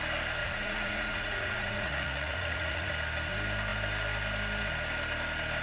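Bentwood Vertical 63 electric coffee grinder running, its 63 mm steel vertical burrs grinding espresso-fine coffee into a portafilter: a steady whir with a constant high whine.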